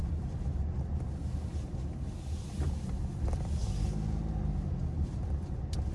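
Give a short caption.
Car driving, heard from inside the cabin: a steady low rumble of engine and road noise, with the engine note rising and falling a few times as the car pulls away and slows.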